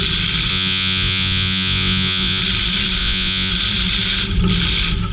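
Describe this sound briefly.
Half-ton pickup truck's engine running loud through open exhaust pipes that stick straight up through the hood, heard from inside the cab; it runs steadily with its pitch rising and falling several times as it is revved while driving.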